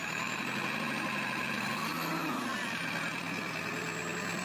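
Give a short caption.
John Deere 5090E tractor's diesel engine running steadily as the tractor pushes soil with its front blade.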